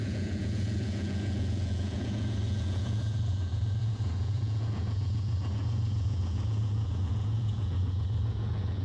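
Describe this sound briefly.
Mid-train distributed-power GE diesel locomotives (Dash 9-44CW and ES44 units) of a long double-stack container train passing close by, their engines running with a steady, loud low drone.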